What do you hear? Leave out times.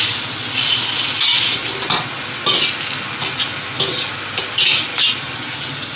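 An egg frying in hot oil in a wok, sizzling steadily, while a metal spatula scrapes and clinks against the wok as the egg is pushed around and lifted.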